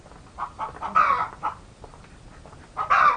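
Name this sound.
chicken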